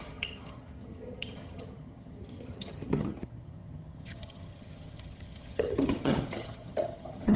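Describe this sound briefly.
Metal kitchen utensils clinking and scraping: a slotted spoon and pans.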